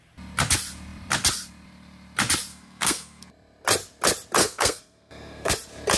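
Pneumatic nail gun driving nails into wooden floor framing: about a dozen sharp shots in quick runs, some close pairs, over a steady low hum.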